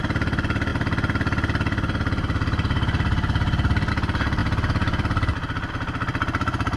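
Outrigger boat's small inboard engine running with a rapid, steady putter. Its level drops a little about three quarters of the way through.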